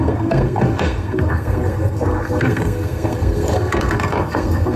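Scattered light knocks and clicks of a glass bowl and plastic cup being handled on a tabletop, about half a dozen over several seconds.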